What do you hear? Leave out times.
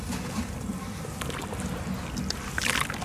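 Hands crumbling and squeezing soft red dirt in a basin of water: wet squishing and sloshing of mud.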